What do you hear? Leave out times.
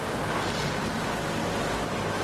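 Sea water churning and splashing alongside a moving boat, with wind buffeting the microphone and a steady low hum underneath.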